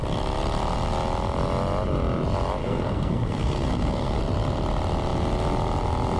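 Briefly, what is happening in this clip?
2020 Harley-Davidson Street Bob's V-twin engine running under way, its pitch climbing and dropping back several times, over wind rumble on the helmet microphone.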